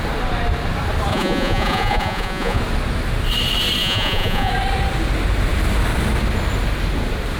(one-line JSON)
{"title": "武廟市場, Lingya Dist., Kaohsiung City - seafood market", "date": "2018-03-30 11:05:00", "description": "seafood market, Preparing pre-business market", "latitude": "22.63", "longitude": "120.33", "altitude": "15", "timezone": "Asia/Taipei"}